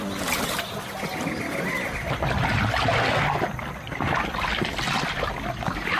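Water splashing and sloshing as an Australian pelican plunges its bill into the water after fish, with several separate splashes, the loudest about three seconds in.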